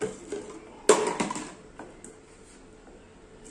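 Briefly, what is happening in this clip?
Plastic bottles knocked about and tipped on a hard countertop by a cat's paws: irregular clattering knocks.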